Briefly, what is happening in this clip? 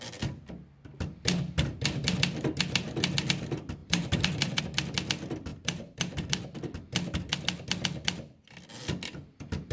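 Olympia SM7 Deluxe manual portable typewriter.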